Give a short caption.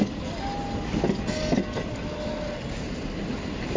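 Metre-gauge steam locomotive U 29.101 Krutwig hissing loudly as it passes, steam venting around its cylinders.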